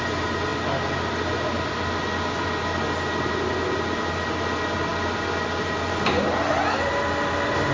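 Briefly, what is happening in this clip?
Manual engine lathe running with a steady gear whine.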